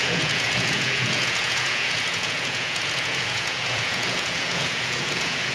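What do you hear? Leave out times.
H0-scale model freight train of VTG tank wagons rolling along the track: a steady hiss of small wheels on the rails with a low rumble beneath.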